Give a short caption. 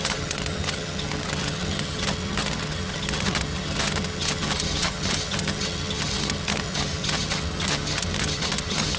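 Loud, steady electrical mains hum with crackling static from the stage sound system.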